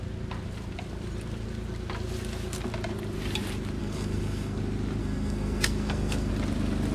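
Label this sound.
SUV engine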